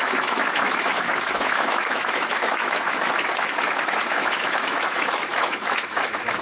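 Audience applauding, with many hands clapping; it starts at once and thins out near the end.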